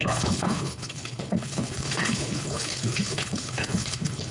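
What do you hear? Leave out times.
Chopped garlic sizzling in hot corn oil in a stainless steel saucepan, stirred with a wooden spoon that clicks and scrapes against the pan.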